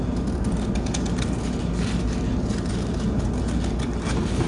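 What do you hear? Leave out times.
Scissors cutting slowly through folded paper: faint small snips and paper rustle over a low steady hum.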